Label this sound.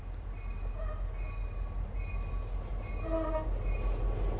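diesel locomotive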